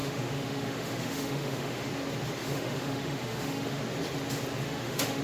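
Electric fan running with a steady low hum, and a single light tap about five seconds in.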